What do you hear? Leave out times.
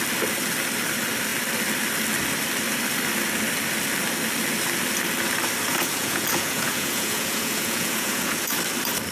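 Vegetables simmering in a little water in a stainless steel pan, a steady bubbling hiss, with a few sharp clinks of a metal spoon against the pan.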